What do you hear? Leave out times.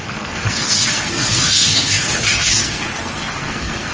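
Chicken cooking in a large metal pot with yogurt and spice mix, a steady soft wet sizzle.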